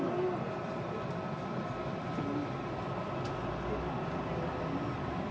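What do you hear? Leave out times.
Yurikamome rubber-tyred automated guideway train running along its elevated concrete guideway, heard from inside the front car. It makes a steady rumbling running noise with a faint steady whine over it.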